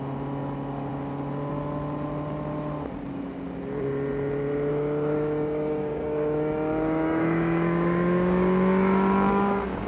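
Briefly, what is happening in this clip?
Suzuki GSX-R sport bike's inline-four engine under way, with wind and road rush.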